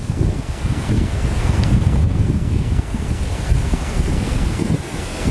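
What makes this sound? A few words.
horse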